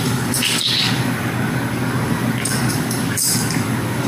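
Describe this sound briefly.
Soft rustles and light clicks of long braids being handled and pulled aside, over a steady low room hum.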